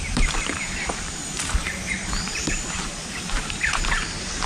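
Rural outdoor ambience: birds chirping now and then, a steady high-pitched whine, and sharp ticks about a second apart.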